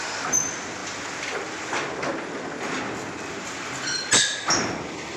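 Truck rolling onto a ferry over its steel loading ramp: a steady rumble and clatter of wheels on the steel plates, with two loud metallic bangs about four seconds in.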